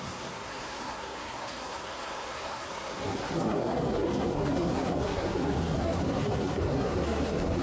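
Torrential rain pouring down in a thunderstorm. About three and a half seconds in it grows louder, with a deep rumble underneath.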